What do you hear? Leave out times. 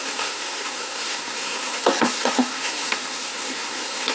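Fountain pen with an italic nib writing cursive on paper: faint scratching of the nib across the page.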